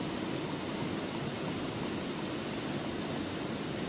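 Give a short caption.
Steady, even rushing of a stream, its water noise constant with no rises or breaks.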